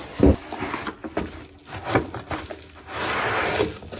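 Groceries being handled: a solid thump as an item is set down about half a second in, a light click around two seconds, then about a second of packaging rustling near the end.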